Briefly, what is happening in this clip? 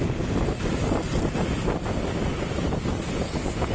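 Wind buffeting the microphone on a moving vehicle, a steady dense rumble mixed with road and engine noise.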